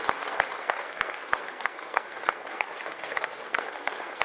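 A large audience applauding, with one person's claps close and distinct, about three a second, over the crowd's applause, which slowly eases off.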